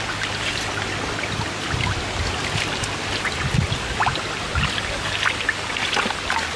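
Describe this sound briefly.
Shallow water trickling and burbling over gravel and stones in a narrow channel, with scattered small splashes and clicks. A faint steady low hum sits underneath.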